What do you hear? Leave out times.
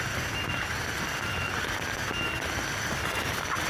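Footsteps on a muddy dirt trail, as short scattered knocks, over steady high chirping from forest wildlife.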